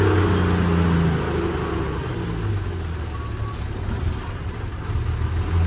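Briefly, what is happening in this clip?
Front-mounted bus engine running under load, heard from the cab beside its engine cover.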